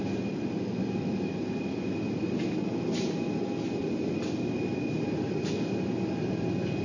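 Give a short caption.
Steady hum of jet aircraft engines or auxiliary power units running on the apron, with a thin high whine, muffled by the glass walls of the jet bridge.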